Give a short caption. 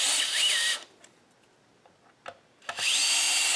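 Cordless drill driver running in several short bursts as it drives wood screws through a chrome neck plate into a bolt-on guitar neck. Each run starts with a rising whine as the motor spins up, and the runs are separated by quiet gaps with a few small clicks. The screws are being driven in but not yet tightened fully.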